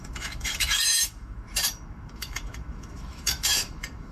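Small hard parts being handled: a string of clinks and scrapes. The loudest is a short scrape about a second in, with a couple more around three and a half seconds.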